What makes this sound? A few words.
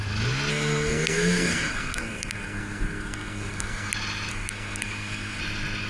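snowmobile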